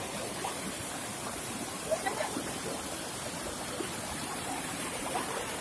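Small stream of water rushing steadily down a narrow rock channel, a constant running-water hiss.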